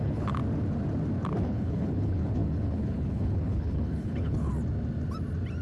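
Car on the move, heard from inside: a loud, steady low rumble of road and wind noise, with a few faint short chirps near the end.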